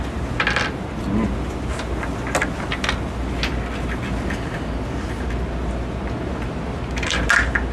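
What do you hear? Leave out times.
Wooden crokinole discs clicking sharply as they are flicked across the board and strike other discs and the pegs.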